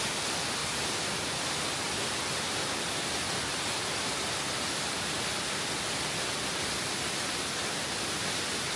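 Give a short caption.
Waterfall plunging into a rock pool.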